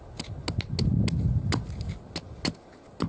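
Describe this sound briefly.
Small hatchet chopping a thin stick against a wooden block.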